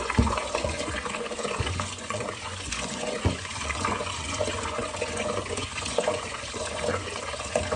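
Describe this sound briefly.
Kitchen tap running into a stainless steel pot as glutinous rice is washed in it, the water swishing and splashing.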